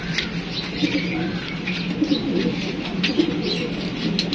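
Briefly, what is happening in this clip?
Domestic pigeons cooing in repeated low soft calls.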